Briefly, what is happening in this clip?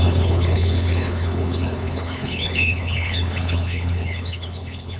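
Birds chirping over a low steady hum.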